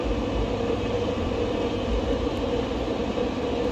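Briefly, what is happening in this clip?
Steady hum of the Sungold Power 12000 W inverter's cooling fan running.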